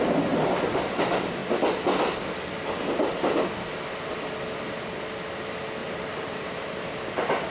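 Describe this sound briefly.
Interior running sound of a Kintetsu 1230 series electric train: the wheels clack over rail joints, often in quick pairs, over a steady running rumble.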